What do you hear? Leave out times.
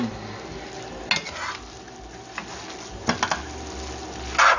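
Glass noodles and vegetables being tossed in a hot wok with a silicone spatula and wooden chopsticks, the food sizzling softly. Several short scrapes and taps of the utensils against the pan.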